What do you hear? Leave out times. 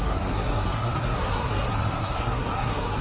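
Peterbilt semi truck's diesel engine heard from inside the cab, running steadily in a low, even drone with cab rattle and road noise as the truck creeps along the field.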